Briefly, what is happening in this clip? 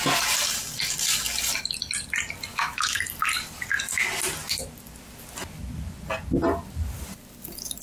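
Orange juice running from a citrus juicer's spout and splashing into a stainless steel bowl, in irregular splashes and drips with small clicks.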